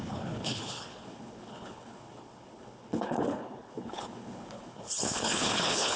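Compressed-air blow gun giving one long blast of almost two seconds near the end, blowing off the freshly ported aluminium cylinder head. A few sharp knocks come a little before it.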